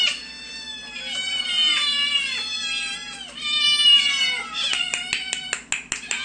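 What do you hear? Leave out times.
Several kittens meowing together in a chorus of high, overlapping calls that slide up and down in pitch.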